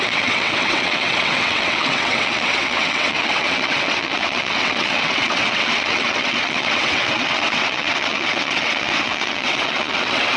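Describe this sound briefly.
A small brook fed by groundwater welling up to the surface after heavy winter rain, with water spilling down a little step over mossy rock.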